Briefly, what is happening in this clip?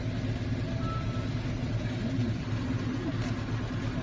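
A steady low engine hum, like a motor idling, with faint voices in the background.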